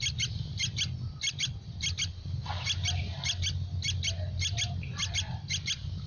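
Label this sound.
bird chicks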